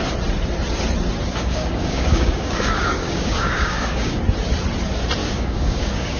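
A crow cawing a few times, short harsh calls with two clearer ones near the middle, over a steady low rumble.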